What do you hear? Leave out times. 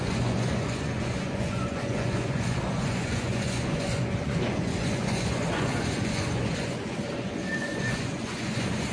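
A freight train of empty flat wagons rolling past, its wheels rumbling steadily on the rails.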